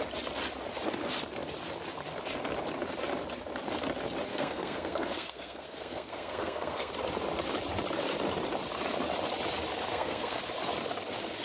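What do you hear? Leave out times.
A string of plastic toy dump trucks being dragged over dry leaves and dirt, wheels and bodies rustling and rattling steadily.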